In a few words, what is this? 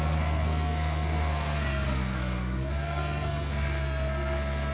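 tractor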